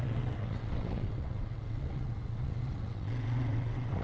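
Off-road vehicle's engine running steadily while under way; its hum gets a little louder about three seconds in.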